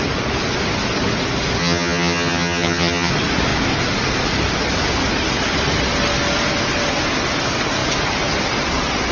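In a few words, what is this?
floodwater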